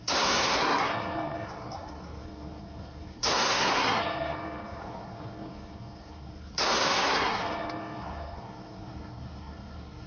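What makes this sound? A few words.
pistol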